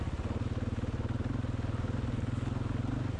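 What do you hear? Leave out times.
Dirt bike engine running under way at a fairly steady pitch, with small rises and dips.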